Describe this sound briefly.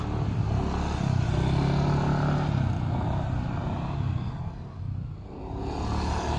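Yamaha NMAX scooter's single-cylinder engine revving up and easing off as it leans through tight circles, rising and falling in pitch.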